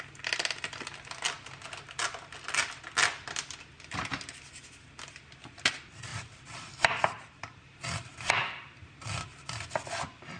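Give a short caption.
Vegetable prep: a chef's knife slicing onion on a bamboo cutting board, with irregular knocks of the blade on the wood. Between the cuts come the rustle and clatter of vegetables being handled.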